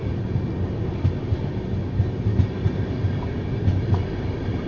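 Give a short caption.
Rolling noise of a double-decker chair-car train heard from inside the coach: a steady rumble of wheels on rails with occasional clacks over rail joints.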